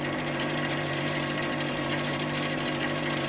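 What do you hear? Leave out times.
Industrial refrigeration (cooling) plant running steadily: a constant mechanical hum made of several steady tones, the strongest a low hum, over an even hiss.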